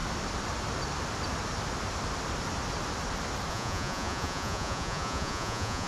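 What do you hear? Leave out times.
Steady rush of flowing water, an even hiss that does not change.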